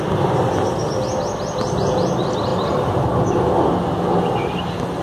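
Steady rumble of a passenger jet flying overhead. A bird gives a quick run of descending chirps between one and three seconds in.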